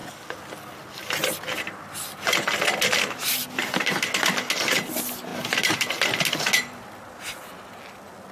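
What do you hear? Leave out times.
Sewer camera push cable being fed into the sewer line, scraping and rattling, with the camera head knocking along the pipe.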